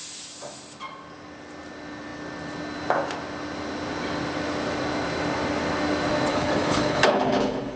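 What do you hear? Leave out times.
Cutting torch hissing in long bursts as it cuts the leading edge off a mixer's steel auger screw.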